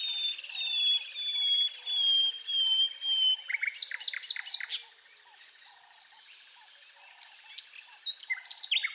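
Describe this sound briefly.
Common nightingale singing in separate phrases with pauses between: a falling series of clear whistled notes, loud rattling bursts, and a long, fast, high trill. Fainter, lower repeated calls run in the background.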